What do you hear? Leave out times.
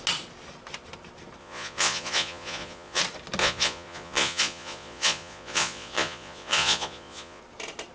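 Plastic snap clips of a Compaq Presario 2100 laptop's screen bezel clicking and popping as the front panel is pried off by fingernail. There are a dozen or more sharp, irregular clicks.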